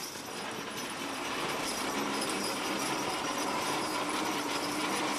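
Weighted sled loaded to 3,600 lb dragged across a dirt track by a team of draft horses: a steady scraping, grinding noise that grows a little louder over the first couple of seconds.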